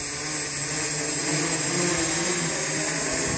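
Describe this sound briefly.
Quadcopter's electric motors and propellers whining steadily as it holds a hover.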